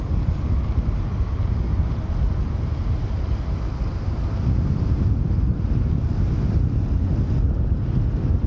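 Rushing airflow buffeting a microphone on a hang glider's wing in flight: a steady low wind rumble.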